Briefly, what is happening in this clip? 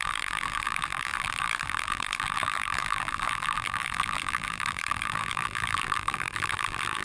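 Dirt bike ridden along a rough trail, heard through a helmet-mounted camera: a steady rushing noise dense with crackles and knocks.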